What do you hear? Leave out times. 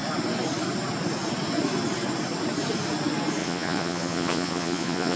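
Steady outdoor ambience: a continuous even rush with a thin, high, steady insect drone over it.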